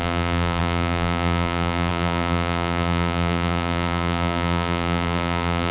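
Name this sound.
water splash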